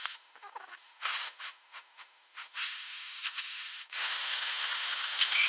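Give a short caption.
Plasma cutter cutting through a rusty steel car wheel, a steady hiss of the air arc.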